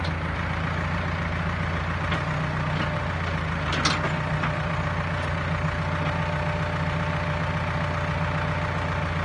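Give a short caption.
Engine idling steadily to power a Foster DP2 backhoe.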